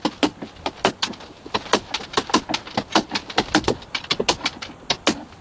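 A chisel being struck to knock the wooden screw plugs off flush with sapele planking: a quick, irregular run of sharp knocks, several a second.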